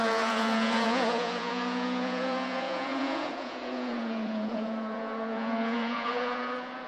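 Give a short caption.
Hillclimb sports-prototype race car engine at high revs, its pitch climbing and dropping again and again through gear changes.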